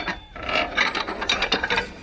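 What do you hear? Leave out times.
Ratchet wrench clicking in quick runs as the bolts of a pole-mount antenna bracket are loosened.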